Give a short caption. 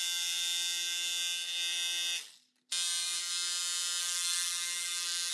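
Corded rotary hammer with a chisel bit chipping hardened concrete off a vibrator's motor housing.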